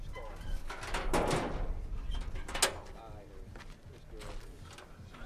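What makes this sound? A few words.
car hood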